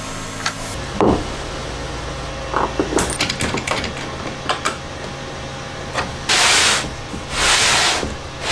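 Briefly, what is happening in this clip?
Workshop handling noises: scattered clicks and knocks.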